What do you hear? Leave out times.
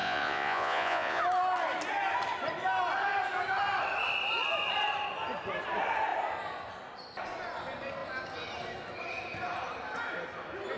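Gym noise at a youth basketball game: shouting and cheering voices with a basketball bouncing on the hardwood, echoing in a large hall.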